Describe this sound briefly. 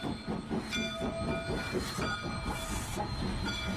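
Soo Line 1003, a 2-8-2 Mikado steam locomotive, blowing its steam whistle.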